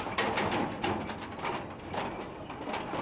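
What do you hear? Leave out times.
Ruston narrow-gauge diesel locomotive running on the track.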